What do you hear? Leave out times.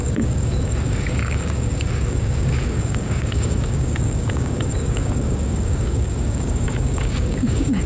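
Insects in the grass making one steady, unbroken high-pitched trill, over a faint low rumble, with a few soft taps and rustles.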